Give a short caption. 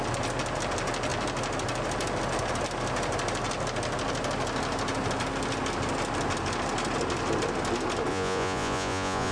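LeBlond 1610 Servo Shift heavy-duty engine lathe running under power: a loud, steady whir of its geared drive with a fast, even rattle.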